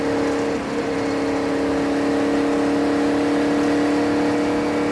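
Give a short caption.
Indy Lights open-wheel race car engine heard from the cockpit, running at a steady three-quarter throttle at speed on an oval. It holds one steady drone under wind and road noise.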